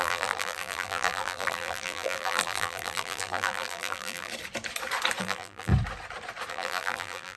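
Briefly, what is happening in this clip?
Wire whisk beating eggs, sugar and melted butter in a bowl.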